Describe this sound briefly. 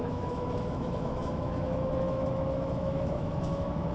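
MAN Lion's City articulated bus under way, its engine rumbling with a rising drivetrain whine as it accelerates.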